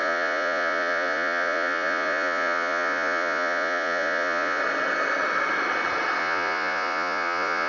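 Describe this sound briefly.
Craft embossing heat gun blowing hot air steadily, a constant rush with a faint steady hum, melting white embossing powder on a stamped cardstock sentiment.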